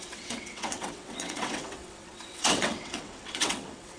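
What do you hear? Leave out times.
A clear corrugated plastic roofing panel being handled and fitted onto wooden roof rafters: irregular clattering knocks, clicks and scrapes of the panel against the frame.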